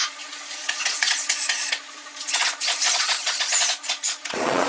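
Wooden pieces of a pine birdhouse handled on a workbench: quick runs of small clicks and knocks of wood against wood, then a longer scraping rub near the end.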